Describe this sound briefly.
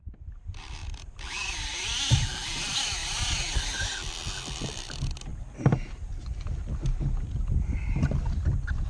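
Heavy conventional fishing reel's drag buzzing as a hooked giant trevally takes line, in two long runs.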